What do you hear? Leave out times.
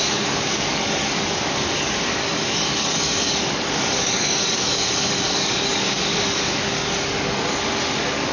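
Gantry CNC drilling machine running: a steady mechanical whir from its spindles and drives with a harsh high hiss, growing briefly harsher now and then.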